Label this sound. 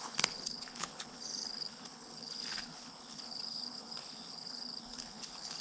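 insect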